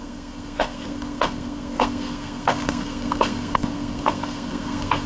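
Footsteps of hard-soled shoes on a hard floor: about nine sharp steps at an uneven walking pace, over a steady low hum.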